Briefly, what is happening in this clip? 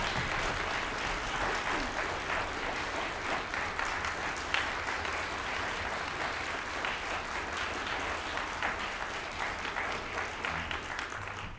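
Concert audience applauding with dense, steady clapping.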